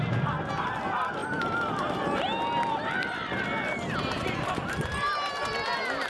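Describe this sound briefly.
Jet-powered school bus's F-4 Phantom jet engine, a General Electric J79 turbojet, run up to full power for a drag run.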